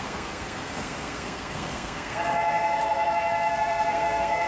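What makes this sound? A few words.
train horn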